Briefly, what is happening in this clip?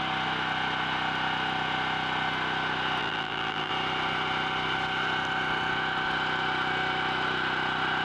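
Small Honda stationary petrol engine running at a steady speed, spinning a motorcycle's front wheel fast with a steady whine, while the brake shoes, coated in fine grinding paste, rub lightly on the high spot of an out-of-round brake drum to lap it round.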